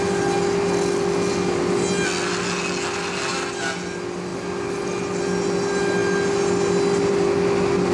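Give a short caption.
Thermwood Cut Ready CNC router's spindle and bit cutting through a wood sheet panel: a steady hum with the rough noise of the cut, rising and falling a little as the head moves along the cut.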